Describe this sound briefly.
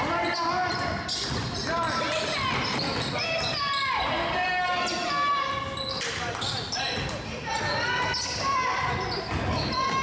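Youth basketball game in a gymnasium: a basketball bouncing on the hardwood court, with the shouts and chatter of players and spectators echoing around the hall.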